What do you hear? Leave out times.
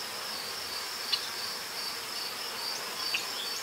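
Steady high-pitched insect trill, pulsing evenly throughout, with runs of short ticks over it at times.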